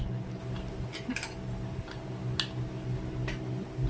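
A handful of light, irregular metallic clicks as the collet nut of a Lotus LTPR550X palm router is turned by hand to clamp a bit in the collet, with the router switched off. A faint steady hum runs underneath.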